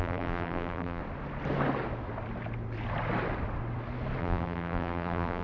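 Wind buffeting the microphone over the wash of sea waves on a beach, swelling twice in the first half, with a low steady drone underneath.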